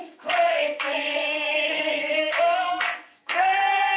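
A woman singing without accompaniment, holding long notes with a wavering vibrato and pausing briefly twice for breath, with some hand claps.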